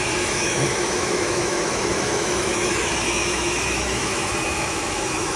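Semi-automatic filter bag body welding machine running: a steady blower-like rushing noise with a low hum and a higher whine.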